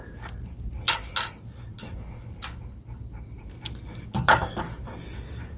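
A few sharp light clicks and small rattles, loudest a little over half a second in, from a screwdriver, a loose screw and a plastic trim end cap being handled just after the screw is backed out.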